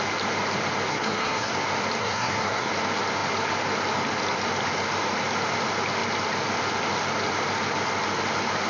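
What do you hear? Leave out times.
Steady rushing hum of stovetop kitchen noise around a pan of curry simmering on a gas hob, with a few faint ticks.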